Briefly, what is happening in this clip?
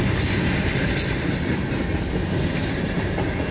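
Freight train's tank cars rolling past close by: a steady low rumble of wheels on rail, with irregular clicking and knocking as the wheels pass over rail joints.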